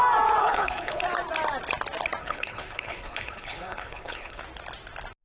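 A loud shouted call with a falling pitch, followed by a quick, irregular patter of running footsteps and knocks on the pitch. The sound drops out for a moment near the end.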